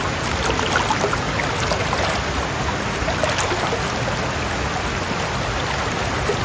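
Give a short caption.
Shallow, rocky river running steadily, a constant rush of flowing water broken by many small splashes and trickles.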